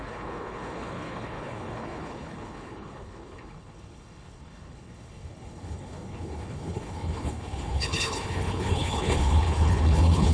Heemraadsplein, Rotterdam, Netherlands - Walk over Nieuwe Binnenweg
Walk over Nieuwe Binnenweg from s Gravendijkwal to Heemraadsplein. It is possible to listen to some of the regular activities taking place in this important street of the city.
Zuid-Holland, Nederland, 18 January 2022